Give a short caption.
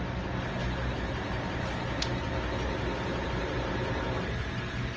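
Large POREBA heavy engine lathe running: a steady low mechanical hum from its motor and gearing.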